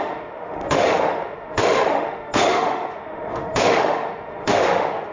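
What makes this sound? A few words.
pistol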